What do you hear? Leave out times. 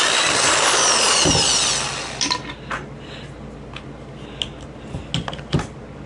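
Craftsman hand drill boring through plastic bottle caps held in a wooden jig.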